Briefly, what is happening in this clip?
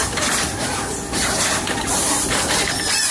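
Steel-framed folding wagon being opened and handled: the frame and fabric body rub and scrape.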